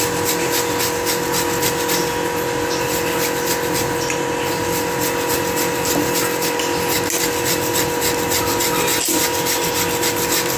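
Block of mozzarella cheese rubbed on a handheld metal grater in repeated rasping strokes, with two short sharp clicks in the second half.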